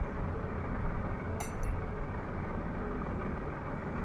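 A single brief, bright clink of beads about one and a half seconds in, as they are slid one by one onto the crochet thread. A steady low rumble runs underneath.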